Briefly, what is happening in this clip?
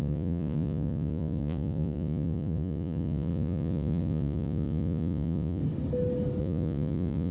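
Steady rumble of an Airbus A319's engines and rushing air heard inside the passenger cabin in flight.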